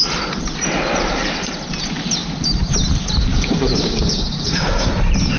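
Small birds chirping and trilling, with short high calls scattered throughout, over a faint steady outdoor background.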